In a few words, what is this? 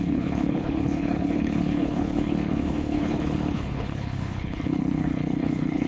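motorcycle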